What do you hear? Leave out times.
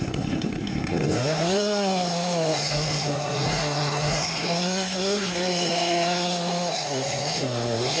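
Stihl MS 362 two-stroke chainsaw cutting into a spruce trunk at full throttle, its engine pitch wavering as the chain bites into the wood.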